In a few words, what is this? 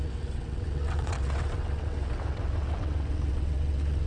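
truck engine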